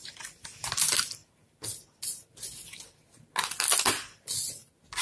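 Laminated paper number cards being picked up and pressed one after another onto the Velcro strips of a file folder: a series of short, scratchy, crackling sounds, the loudest about four seconds in.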